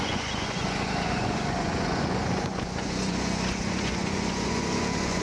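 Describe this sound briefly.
Go-kart engine running on track, heard from on board, its pitch rising and falling as the kart brakes and accelerates through corners, with wind noise on the microphone.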